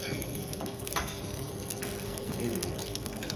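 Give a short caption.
Food sizzling quietly on a teppanyaki griddle, with a few light clicks of metal utensils and a steady hum underneath.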